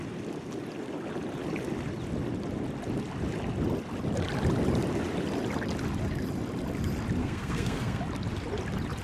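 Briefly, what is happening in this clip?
Wind noise on the microphone over the steady wash of river water.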